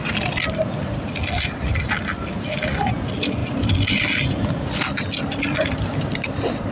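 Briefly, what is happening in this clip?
Dry red dirt and sand being squeezed and crumbled by hand, clumps breaking apart and grains trickling through the fingers, with gritty crackles coming in irregular bursts.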